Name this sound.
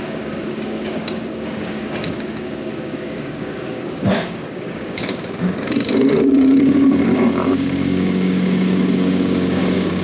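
plate compactor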